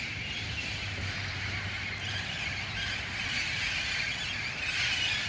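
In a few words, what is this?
parrot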